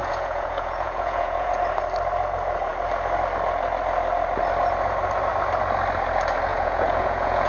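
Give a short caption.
Lifted Jeep Cherokee's engine running under load as it drives through snowy ruts, growing steadily louder as it approaches.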